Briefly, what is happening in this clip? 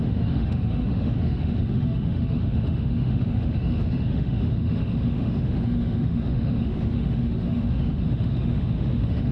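Tokaido Shinkansen train running at speed, heard inside the passenger cabin: a loud, steady low rumble with a faint high whine that comes and goes.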